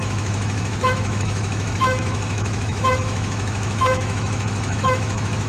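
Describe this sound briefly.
Steady low drone of a 1991 Chevy C-1500 pickup heard from inside the cab at about 45–50 mph: engine and road noise.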